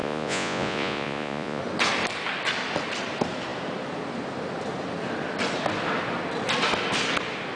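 Archers shooting bows: about ten sharp snaps of bowstrings releasing and arrows thudding into targets, spread unevenly and echoing in a large hall.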